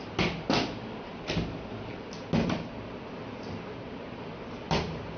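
Partly filled plastic drink bottle being flipped and landing on a table: five sharp thuds, two close together near the start, one about one and a half seconds in, a loud one at about two and a half seconds, and a last one near the end.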